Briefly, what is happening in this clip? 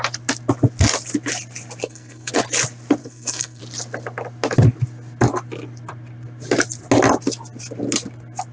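Cardboard trading-card box being opened and handled by hand: scattered taps, clicks, scrapes and rustles of packaging, over a faint steady low hum.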